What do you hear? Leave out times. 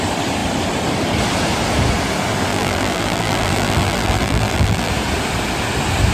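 Mountain stream rushing over boulders and small cascades, a steady sound of running water, with gusts of wind buffeting the microphone at times.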